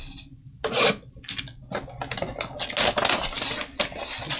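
Clear plastic shrink wrap being cut and peeled off a cardboard trading-card box, crinkling with a run of irregular crackles and sharp clicks, the sharpest about three seconds in.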